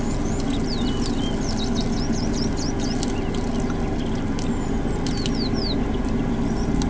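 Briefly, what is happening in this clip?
Bush ambience.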